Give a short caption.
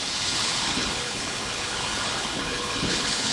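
Steam locomotive working slowly.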